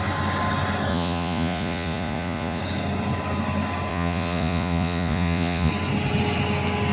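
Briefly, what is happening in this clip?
Engine running steadily, a constant low drone with a steady hum and no change in speed.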